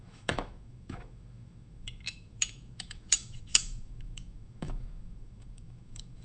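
Small metal parts of a Glock pistol slide clicking and clinking as it is reassembled, with the recoil spring fitted into the slide. Scattered light clicks, with a quick run of sharper, ringing clicks about one and a half to three and a half seconds in.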